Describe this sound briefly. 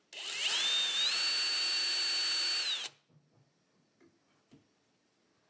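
A 24-volt brushless cordless drill boring through a washer into a belt grinder's drive pulley for a set screw.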